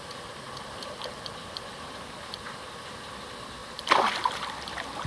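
A single short splash in the lake water about three and a half seconds in, over faint, scattered high ticks.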